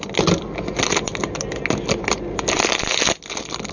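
Small plastic foil blind bag crinkling and tearing as it is opened, with scattered sharp clicks and a louder burst of crinkling about three seconds in.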